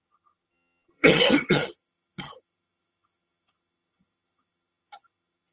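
A person coughing over the call audio: two quick, loud coughs about a second in, then a shorter, fainter one a moment later.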